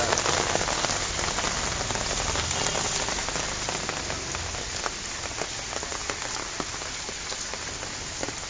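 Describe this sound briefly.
Steady rain falling on concrete and on water standing in a drainage channel, with many separate drop hits.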